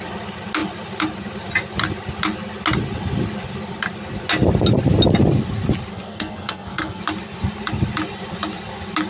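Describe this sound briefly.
Ball-peen hammer tapping a steel punch to drive the front crankshaft oil seal of a Cummins KTA50 16-cylinder engine into its housing.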